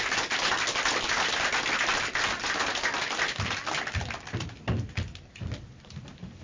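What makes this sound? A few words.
applause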